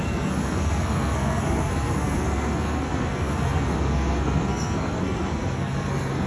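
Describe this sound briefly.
Steady low rumble of a large cruise ship's machinery while it docks.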